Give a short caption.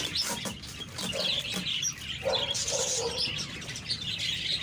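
Many small birds chirping without pause, a dense chorus of overlapping high chirps.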